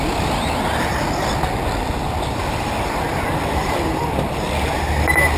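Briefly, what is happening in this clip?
Electric 1/8-scale RC off-road buggies running on a dirt track: faint motor whines rising and falling over a steady noisy wash.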